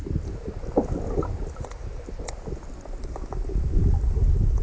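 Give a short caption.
Low, muffled rumbling and sloshing of water, heard through an action camera's waterproof housing held underwater.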